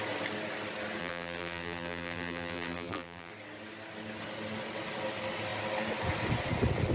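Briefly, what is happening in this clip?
Electric desk fans running: a steady low motor hum under the rush of the spinning blades.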